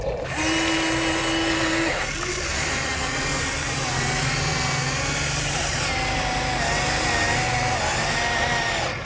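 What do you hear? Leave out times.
A small electric motor whining, its pitch wavering up and down.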